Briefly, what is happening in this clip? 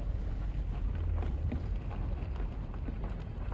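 A car driving along, heard from inside.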